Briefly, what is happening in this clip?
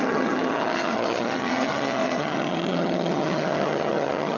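Several GT race cars going past at speed, their engines running hard at high revs, with the engine pitch jumping up and down between held notes several times as the cars change gear.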